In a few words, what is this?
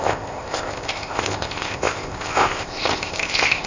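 footsteps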